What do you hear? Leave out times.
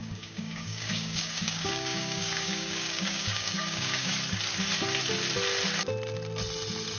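Garlic and shepherd's purse greens sizzling in hot olive oil in a stainless steel frying pan while being stirred with a wooden spatula.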